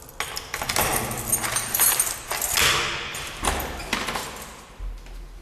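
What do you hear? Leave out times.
Keys jangling as a key is worked into an apartment door's lock and turned with a sharp click.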